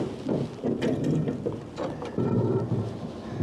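Low thumps and rumbling from handling gear in an aluminium fishing boat while a hooked crappie is played and the landing net is picked up, loudest a little past the middle.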